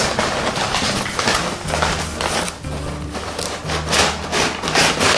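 Crumpled brown kraft packing paper rustling and crinkling as it is pulled out of a cardboard shipping box.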